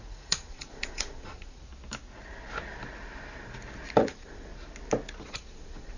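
Craft knife cutting a sticker on a planner page: small scratches and clicks of the blade on paper, with a short scraping stroke about two and a half seconds in.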